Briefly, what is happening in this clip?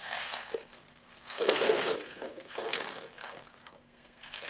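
Aluminium foil crinkling as it is pressed into a tart tin.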